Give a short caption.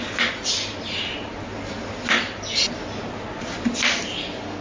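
Kitchen knife cutting through peeled potato on a wooden cutting board: a soft swishing slice.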